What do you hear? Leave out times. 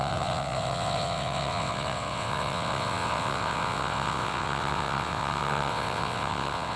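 Case IH tractor's diesel engine running steadily as the tractor tills a flooded paddy field, getting louder as it comes nearer.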